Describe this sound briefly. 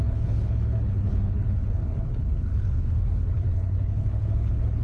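Dodge Ram 1500 conversion van driving on a snow-covered road, heard from inside the cab.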